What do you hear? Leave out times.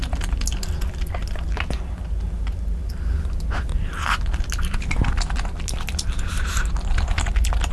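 Eating sounds: a person chewing and biting food, with many small clicks of utensils against dishes.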